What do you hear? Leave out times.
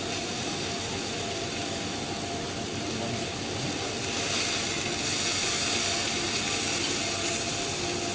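Chateaubriand beef fillet sizzling on a hot steel teppanyaki griddle: a steady hiss that swells louder a few times.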